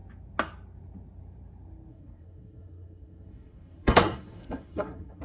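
A wall light switch clicks once. About three and a half seconds later a round doorknob is grabbed and turned, its latch rattling, followed by a few smaller knocks from the door.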